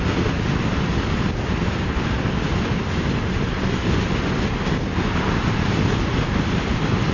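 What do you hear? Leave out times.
Steady wind rush buffeting the microphone while riding a Vespa scooter at road speed, mixed with the scooter's running and tyre noise. Loud and unbroken throughout.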